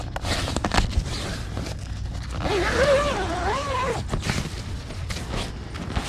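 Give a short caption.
Nylon tent fabric and a stuff sack rustling and crinkling as they are handled, with scattered knocks and bumps.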